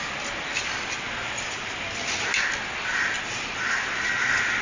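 Paneer being grated on a flat stainless-steel hand grater: light, repeated scraping strokes, with one sharp click about two and a half seconds in.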